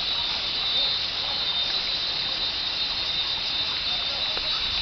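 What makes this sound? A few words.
insects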